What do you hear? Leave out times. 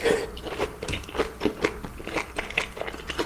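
Close-miked chewing of soft seaweed and gondre greens, with a dense run of small wet clicks and squelches from the mouth.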